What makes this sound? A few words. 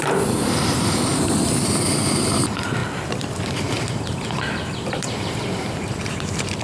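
torch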